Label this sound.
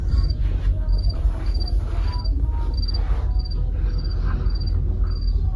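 chirp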